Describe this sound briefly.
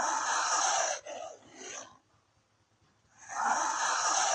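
Komodo dragon hissing.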